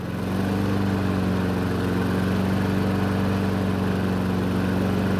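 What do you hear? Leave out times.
Honda HRN 216 mower's single-cylinder four-stroke engine pull-started.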